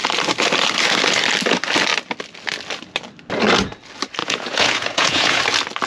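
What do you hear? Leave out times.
Plastic food packaging crinkling as bags are handled and rummaged through, in two long stretches with a couple of knocks in between.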